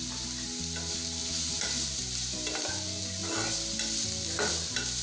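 Metal spatula stirring and scraping a vegetable mix frying in a nonstick kadai, with the mix sizzling. The spatula strikes the pan several times with sharp clicks.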